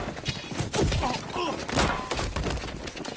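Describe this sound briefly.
Fight-scene punches and body thuds in quick succession, mixed with short grunts and cries from the fighters.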